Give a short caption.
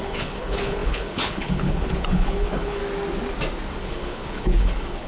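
Wind gusting on the camcorder's microphone, an uneven low rumble, with a faint steady hum underneath and a few short sharp clicks scattered through.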